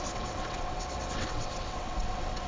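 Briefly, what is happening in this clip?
Soft pastel stick scratching across drawing paper in short, uneven strokes, over a faint steady hum.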